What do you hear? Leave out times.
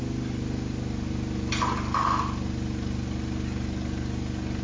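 Two-stage snowblower's small gasoline engine running steadily while it throws snow.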